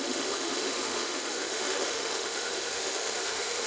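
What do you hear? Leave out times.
Bench drill press driving a hole saw into a metal plate: a steady, loud grinding and scraping of the saw's teeth over the motor's running hum.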